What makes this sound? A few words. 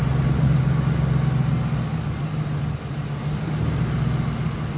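truck engine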